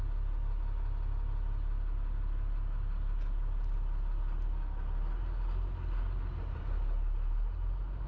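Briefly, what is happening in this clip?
MaxxForce DT inline-six diesel of an IC CE school bus idling steadily, heard from the driver's seat.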